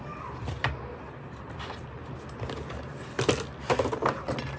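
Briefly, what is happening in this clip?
Cardboard toy-car box being opened and unpacked by hand: scattered taps, clicks and scrapes of cardboard and plastic packaging, with a few short rasping slides.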